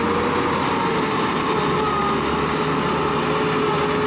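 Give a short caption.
JCB backhoe loader's diesel engine running under load as the front bucket pushes sand, its pitch rising and falling with the throttle.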